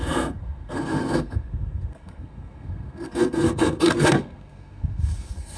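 Paper rasping against a paper trimmer as a print is squared up and cut: four separate scraping strokes. The longest and loudest, a quick run of rough strokes, comes about three seconds in.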